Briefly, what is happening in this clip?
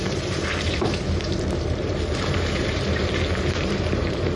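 Cornstarch-coated long beans deep-frying in a wok of hot oil: a steady, vigorous sizzle as the batch goes in and the oil foams up over the whole surface.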